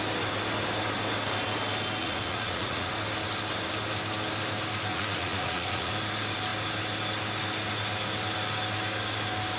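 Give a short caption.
Water spraying steadily from a hand-held hose sprayer onto a small wet dog and the stainless steel tub floor, with a low steady hum underneath.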